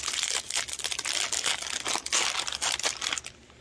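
Plastic snack-chip bag crinkling and tearing as it is opened and handled: a dense run of crackles that stops about three and a half seconds in.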